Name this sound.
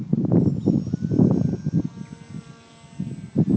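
RC plane motor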